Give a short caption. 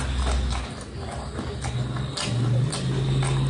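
Close eating sounds of a person biting and chewing cooked chicken legs and chicken feet held in the fingers: frequent crunches, bites and mouth smacks.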